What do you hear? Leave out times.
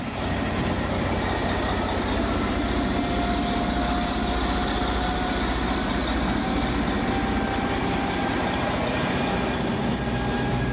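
Detroit Diesel DD13 inline-six truck diesel running.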